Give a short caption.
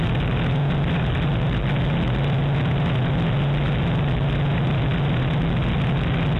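Single-engine light aircraft's engine and propeller droning steadily in flight, heard from a camera mounted outside on the wing, with a rush of airflow noise.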